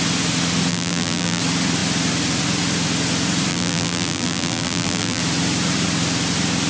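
Steady hiss with the even drone of a light aircraft's piston engine and propeller beneath it, heard inside the cockpit in flight.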